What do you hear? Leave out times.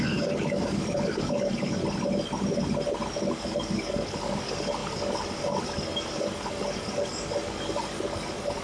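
Compressed air rushing and sputtering through a Bray Series 6A valve positioner and its pneumatic butterfly-valve actuator during the positioner's automatic initialization, over a steady hum.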